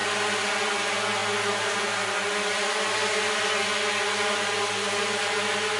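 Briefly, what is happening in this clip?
Small six-armed hexacopter drone hovering, its motors and propellers running steadily at an even, unchanging pitch.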